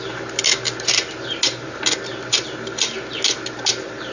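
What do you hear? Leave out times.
Kitchen knife cutting the stems and scraping the spines off maxixe (West Indian gherkins) over a stainless steel sink.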